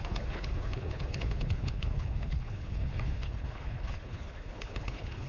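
Wind buffeting the microphone of a mountain biker riding fast down dirt singletrack, a steady low rumble, with irregular clicks and rattles from the bike as it rolls over the rough trail, thickest near the start and again near the end.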